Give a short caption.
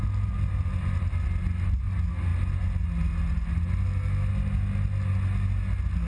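Kawasaki Teryx side-by-side engine running steadily under way, its pitch wavering up and down a little with the throttle.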